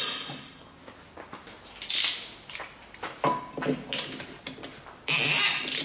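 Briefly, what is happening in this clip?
Ratchet wrench clicking in rapid runs with short pauses, turning bolts screwed into a VAZ 2110 rear brake drum to press the drum off the hub.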